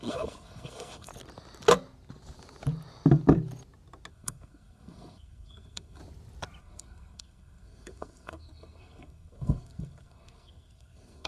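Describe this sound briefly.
Hands handling portable radio gear on a wooden picnic table: scattered clicks, knocks and rustling as cables and connectors are plugged in and the units are set down and moved.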